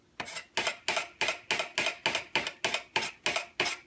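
Knife blade scraping magnesium ribbon against a countertop in quick repeated strokes, about three to four a second, starting about half a second in. The scraping takes the dull oxide coating off the magnesium to leave it shiny.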